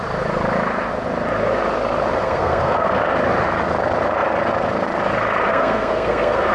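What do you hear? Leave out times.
Two Airbus H145M twin-turbine helicopters flying in low on approach.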